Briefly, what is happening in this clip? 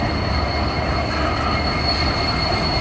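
Diesel-led freight train rolling across a steel truss bridge: a steady low rumble of locomotives and wheels, with a thin, high, steady wheel squeal over it.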